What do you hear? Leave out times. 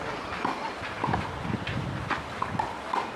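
Tennis ball struck by rackets and bouncing on a clay court during a rally.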